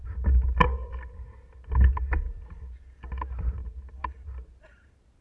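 Mountain bike ridden over a bumpy forest trail: low wind rumble on the mounted camera's microphone, with bursts of clattering rattles and knocks from the bike over the bumps, dying away near the end.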